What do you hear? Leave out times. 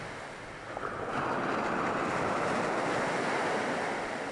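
Low surf breaking and washing up a sandy beach, with wind.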